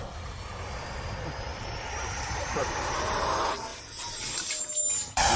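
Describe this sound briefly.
Electric ducted-fan RC jet whining.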